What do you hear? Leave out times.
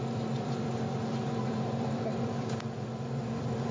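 Light metallic clicks of a ring wrench and screwdriver working the valve rocker locknuts and adjusting screws, a few scattered ticks, over a steady mechanical hum.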